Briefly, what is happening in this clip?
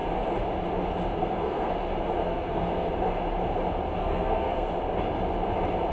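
Passenger train running steadily across a steel truss bridge, heard from inside the carriage: an even, continuous rumble of wheels on rails and the bridge structure.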